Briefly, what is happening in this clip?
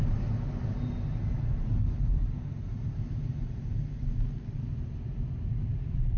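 Low, steady rumble of a car driving in traffic, heard from inside the cabin: tyre and engine noise.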